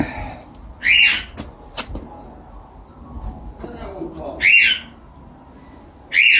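A bird calling three times outdoors: short, high, arched calls about a second in, just before five seconds and near the end.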